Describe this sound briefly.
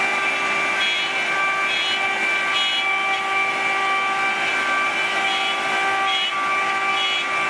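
CNC router spindle running with its bit cutting a pocket in a wooden board: a steady whine of several tones over cutting noise.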